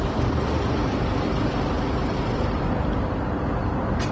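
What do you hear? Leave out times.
Road traffic rumbling steadily.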